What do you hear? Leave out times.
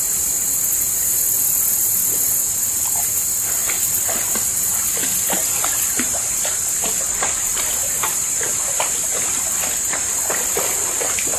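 Steady high-pitched chorus of insects.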